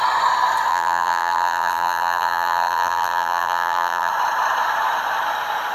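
Märklin HO-scale model diesel locomotive and its freight cars rolling on metal track: a steady whirring hum of the motor and wheels that fades slightly as the train slows almost to a stop.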